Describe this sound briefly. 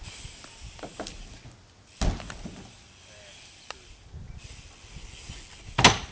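BMX bike ridden on concrete.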